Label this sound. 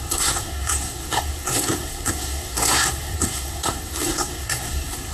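spoon stirring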